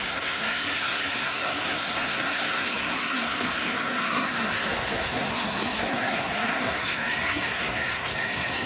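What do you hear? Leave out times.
Steam locomotives hauling passenger coaches past: a steady hiss of steam and exhaust with the clatter of wheels over rail joints.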